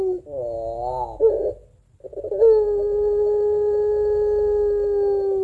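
Puter pelung, a ringneck (Barbary) dove bred for its long call, cooing: a long steady note that sags at its end, then a short quavering two-note finish. After a brief pause the long note comes again for several seconds, and the quavering finish returns near the end.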